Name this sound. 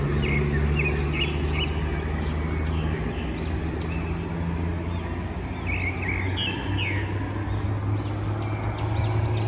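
birds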